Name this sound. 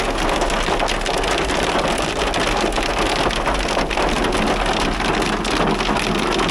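hail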